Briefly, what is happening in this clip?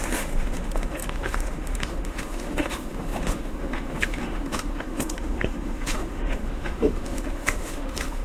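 Close-miked mouth sounds of a person biting and chewing soft chocolate mochi: a dense run of quick, sharp wet clicks throughout.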